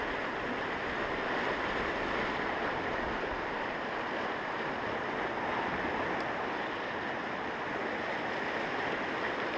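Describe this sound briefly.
Rushing whitewater of a fast mountain river's rapids, a loud, steady wash of noise.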